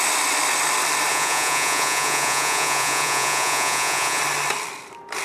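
Small electric mixer-grinder with a dry-grinding jar running steadily, whirring as it grinds fried rice grains into a coarse powder. About five seconds in the motor drops off, then runs again more quietly.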